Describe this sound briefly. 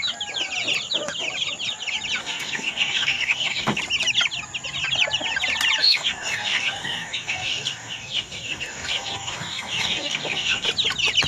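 A flock of month-old chicks peeping and cheeping at feeding time, many short high calls overlapping into a constant chatter.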